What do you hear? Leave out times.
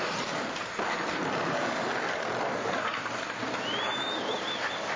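Skateboard wheels rolling and carving on the concrete walls of an empty backyard pool, a continuous rumble.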